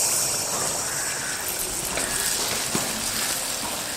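Malpua batter frying in very hot oil in an iron kadai: a steady sizzle that slowly eases, with scattered small pops.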